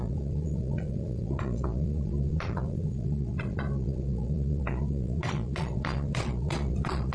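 Small clicks and taps from a plastic squeeze bottle of satin glazing liquid as dots of it are squeezed onto paper. The clicks are scattered at first, then come as a quicker run of about eight sharper clicks in the second half, over a steady low hum.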